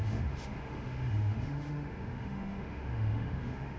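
Bentley Continental GT Speed's W12 engine running at low revs as the car creeps backwards, heard from inside the cabin as a steady low rumble.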